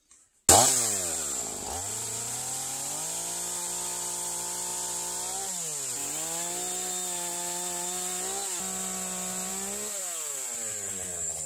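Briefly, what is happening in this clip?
Two-stroke gasoline chainsaw revving up and down over and over as it cuts into a log.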